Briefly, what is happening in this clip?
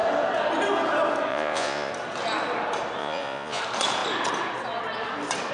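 Badminton rackets striking a shuttlecock in a doubles rally.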